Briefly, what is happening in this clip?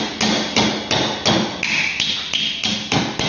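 Hammer blows on a strip of 2 mm aluminium sheet clamped in a bench vise, folding it over to form a tab.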